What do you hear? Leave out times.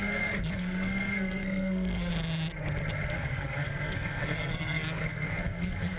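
Onboard sound of a vehicle's engine running at speed around a track.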